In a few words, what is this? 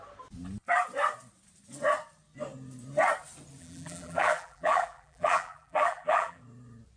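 dog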